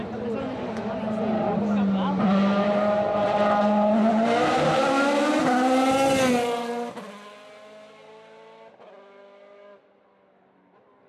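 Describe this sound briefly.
DTM touring-car racing engines at full throttle on a hill climb, three cars passing in turn.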